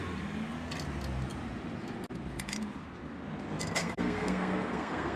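A few light metallic clinks and jingles, about a second in, near the middle and again around four seconds in, over a steady background hiss.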